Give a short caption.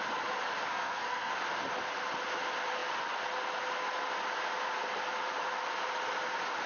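Steady road noise inside a car's cabin at highway speed: tyres on the road and the engine running, with a constant hum under the rush.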